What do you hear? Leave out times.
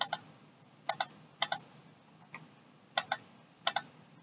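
Computer mouse clicks: about ten separate clicks at uneven intervals, most a quick double tick, over a faint low hum.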